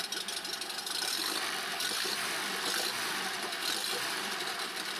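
Honda BF6 four-stroke outboard motor running steadily, a little louder from about a second in.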